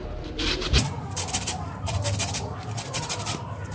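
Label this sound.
grater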